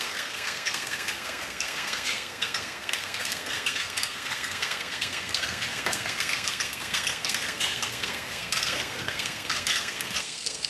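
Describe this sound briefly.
Hailstorm: a steady, dense hiss of heavy rain, full of sharp clicks of hailstones striking.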